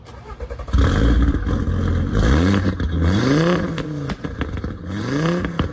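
Tuned Audi RS3 8P's 2.5-litre turbocharged inline five-cylinder accelerating hard. The sound builds for about a second, then the pitch climbs, drops at a gearshift about three and a half seconds in, and climbs again.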